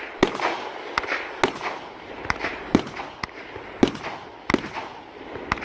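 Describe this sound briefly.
Ghengis category 4 firework cake firing its shots.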